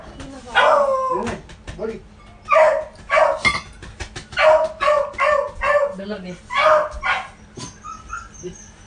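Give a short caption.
A pet dog barking over and over in quick runs of short, sharp barks.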